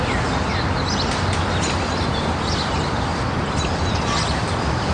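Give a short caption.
Small birds chirping, a string of short falling chirps over a steady background hiss of ambient noise.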